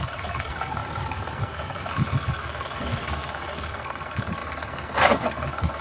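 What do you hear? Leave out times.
Sonalika DI 745 tractor's diesel engine running steadily while the tractor sits stuck in sand.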